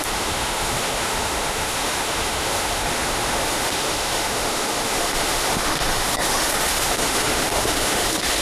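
Creek water running as a steady rush, with a few sharp splashes in the last few seconds as a hooked walleye is brought in to the landing net.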